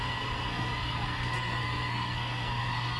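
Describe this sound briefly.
Vintage 1960 Olympic tube television running on a test-pattern signal: a steady electrical hum and buzz made of several held tones.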